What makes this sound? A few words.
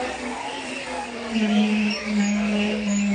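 truck engine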